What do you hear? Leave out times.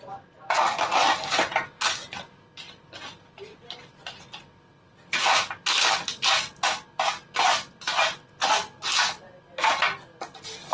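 Kitchen utensils scraping and clinking against cookware in several bursts of quick strokes, with short quiet pauses between them.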